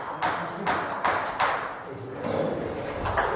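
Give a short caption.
Table tennis rally: the celluloid-type ball struck back and forth by paddles and bouncing on the table, an irregular series of sharp pocks with a short echo after each.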